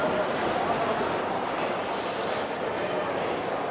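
Car body-shop assembly line machinery running: a steady mechanical hum with a constant high whine, and a short hiss about two seconds in.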